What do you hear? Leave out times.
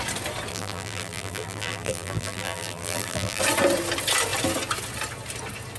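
Live crawfish clicking and rattling against a stainless-steel sorting table, with scattered sharp knocks, over a steady low engine hum.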